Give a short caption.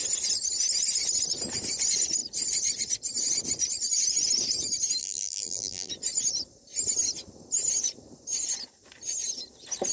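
Common myna nestlings begging.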